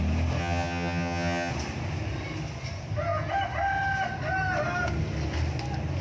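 A rooster crows once, a pitched call of several linked notes lasting about two seconds, starting about three seconds in. A steady low rumble lies underneath.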